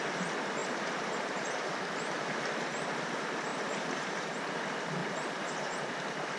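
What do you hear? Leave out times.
Steady rushing of a mountain creek flowing fast over shallow riffles.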